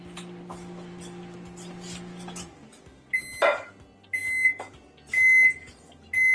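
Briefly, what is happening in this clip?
Microwave oven humming steadily.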